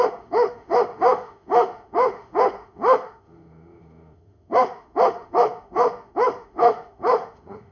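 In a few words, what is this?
dog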